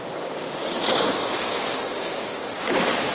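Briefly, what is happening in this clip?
A motorboat running through rough inlet surf.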